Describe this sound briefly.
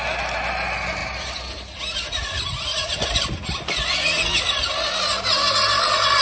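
Radio Shack 4X4 Off Roader RC truck driving on asphalt, its battery-powered electric motor and gears whining, the pitch rising and falling as it speeds up and slows.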